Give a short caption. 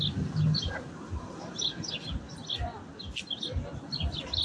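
Small birds chirping in many short, scattered high calls over a faint street background, with a few light clicks.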